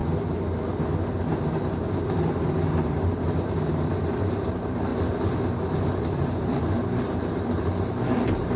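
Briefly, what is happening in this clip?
Electric blender motor running steadily, puréeing a full jar of vegetables, fruit and vinegar into a smooth sauce.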